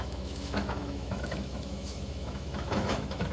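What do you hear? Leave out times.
Kobelco SK200 hydraulic excavator engine running steadily while its bucket digs out eucalyptus stumps.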